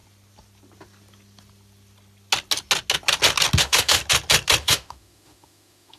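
Computer keyboard keys clattering in a fast, even run, about six clicks a second for some two and a half seconds.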